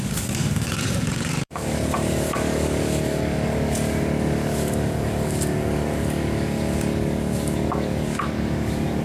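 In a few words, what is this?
boat engine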